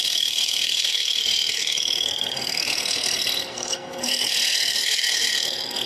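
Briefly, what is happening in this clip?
Wood lathe running while a hand-held turning tool cuts into the spinning wood, deepening a recess for a jar lid to fit.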